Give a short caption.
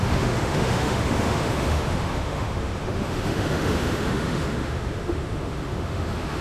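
Shallow water lapping and washing over pebbles at the shoreline, a steady rushing that swells and eases in slow surges.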